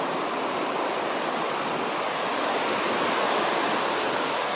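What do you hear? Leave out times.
Ocean surf breaking and washing up a beach: a steady rushing that swells louder a couple of times as bigger waves come in.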